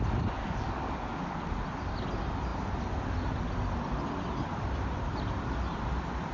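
Outdoor ambience: a steady low rumble and hiss, a brief gust of wind on the microphone in the first half-second, and a few faint bird chirps.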